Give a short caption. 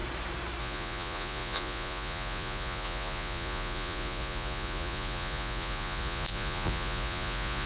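Hand-squeezed PVC pipe cutter working through PVC pipe.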